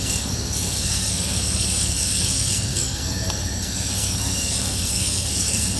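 A steady low mechanical hum with a constant high-pitched whine over it.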